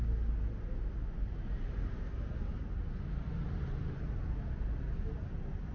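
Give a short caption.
Street ambience of buses and traffic: a steady low engine rumble with people talking in the background.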